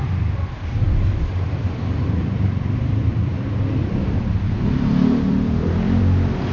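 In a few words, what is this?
scooter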